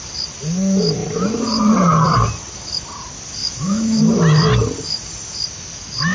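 Low animal calls: short moaning growls that rise and then fall in pitch, coming in three bouts of one or two. Faint high ticks repeat about every half second behind them.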